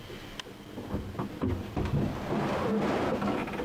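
Several light knocks and clicks, one sharper knock about one and a half seconds in, then a stretch of rustling, from someone moving about in a bulldozer cab with no engine running.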